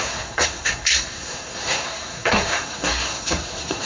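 Gloved hands handling raw prawns in a stainless steel bowl: a few faint, short rustles and clicks, the sharpest about a second in.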